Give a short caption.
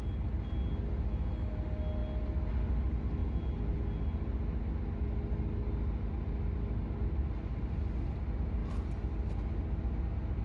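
Steady low engine rumble of cargo-handling vehicles.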